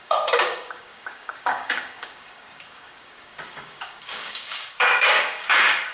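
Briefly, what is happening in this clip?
A spoon stirring thick soup in an enamelled pot, scraping and knocking against the pot a handful of times.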